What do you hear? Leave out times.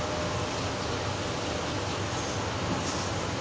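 Steady running noise of a double-deck electric suburban train (Sydney Trains H set) heard from inside the carriage: wheels on rail and body rumble.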